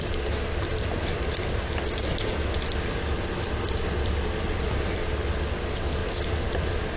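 A small dog's claws scratching and scuffing the fabric of a couch cushion as she kicks and paws with her feet: a light, irregular patter of scratches.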